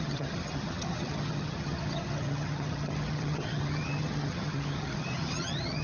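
A few faint crackles and ticks as a lighter flame burns the edge of a tortilla chip, over a steady low hum. Near the end come several short, high, arching chirps.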